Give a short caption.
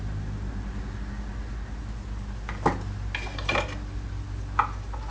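Handling of a wire sculpture armature and pliers.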